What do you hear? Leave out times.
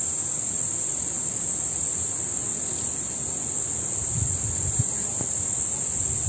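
Crickets in summer grass chirring as a steady, continuous high-pitched trill.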